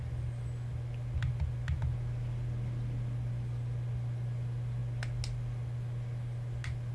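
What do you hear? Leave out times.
Push-buttons of a Smok Guardian III vape mod clicking as they are pressed to step through its menu. About nine single, sharp clicks come at uneven intervals over a steady low hum.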